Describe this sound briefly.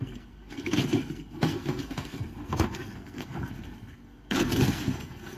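Compact excavator running while it tears down a sheet-metal building.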